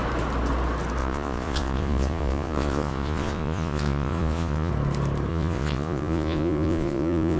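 Outdoor road ambience: footsteps on asphalt about twice a second over a steady low rumble, with a vehicle engine hum growing in the second half.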